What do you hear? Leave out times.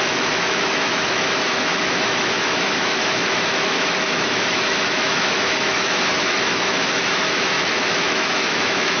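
Web-fed printing press running at speed: a steady, loud machine noise with a constant two-tone hum underneath.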